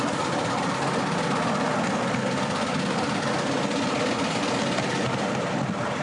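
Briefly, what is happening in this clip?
Miniature railway train running steadily along its track, heard from on board just behind the locomotive.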